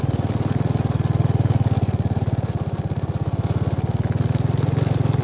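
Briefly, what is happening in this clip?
Motorcycle engine running steadily under way while riding along a dirt track, with road noise beneath it.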